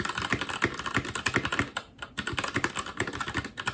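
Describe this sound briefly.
Fast touch-typing on a DREVO BladeMaster TE mechanical keyboard with Gateron Red linear switches: a rapid, continuous run of keystroke clicks.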